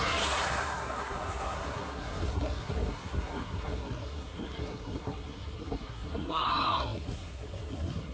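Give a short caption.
Motorway traffic passing at speed, a steady rushing rumble.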